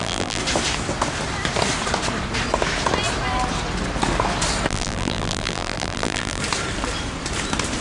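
Tennis ball struck by racquets and bouncing during a doubles rally: irregular sharp pops, with players' footsteps on the court.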